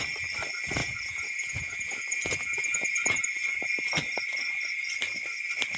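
Night chorus of crickets and other insects: a steady high drone with faster pulsing trills above it and a short call repeating a few times a second. Irregular footsteps and brushing through grass, with handling knocks, break through it.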